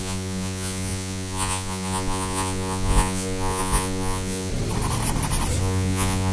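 Pen writing on paper: a run of short, irregular scratching strokes as a line of words is written out.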